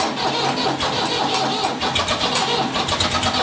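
An old tractor engine running, with a rough clatter of uneven ticks and knocks over a steady low hum.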